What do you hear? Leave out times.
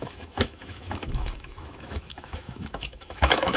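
Handling a boxed plastic security camera and its power adapter in a cardboard box: scattered plastic clicks and knocks with cardboard rustling.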